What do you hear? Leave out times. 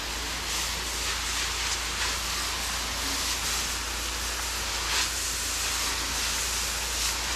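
Pressure washer wand spraying a jet of water, a steady hiss with a deep rumble underneath.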